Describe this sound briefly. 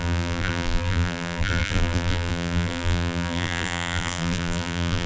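Hand-held lemon squeezer being worked over a bowl.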